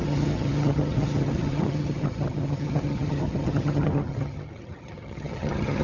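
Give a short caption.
Motorboat engine running steadily under way while towing a water-skier, mixed with wind on the microphone and rushing wake water.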